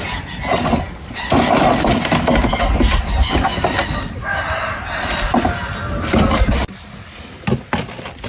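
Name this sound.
running water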